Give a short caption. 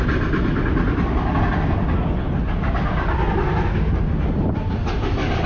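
Narrow-gauge train running, heard from inside an open-sided passenger car: a steady rumble of the wheels with fast clickety-clack over the rail joints.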